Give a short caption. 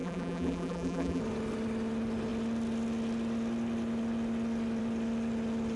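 Porsche 917's air-cooled flat-12 racing engine idling steadily.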